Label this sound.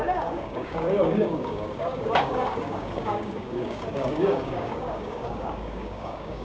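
voices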